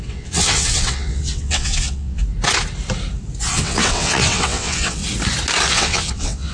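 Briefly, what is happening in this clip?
Plastic shopping bags and packaging rustling and crinkling as items are handled, with scattered sharp clicks and knocks.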